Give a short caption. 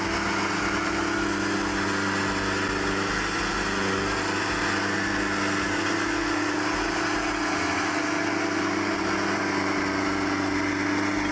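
Diesel engines of a crawler loader and a loaded dump truck running steadily while the loader pushes the truck uphill.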